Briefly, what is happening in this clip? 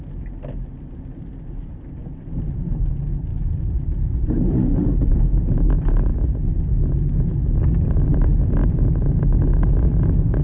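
Car driving on a wet road, heard from inside the cabin.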